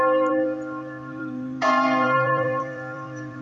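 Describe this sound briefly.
Church bells in a village bell tower ringing a peal.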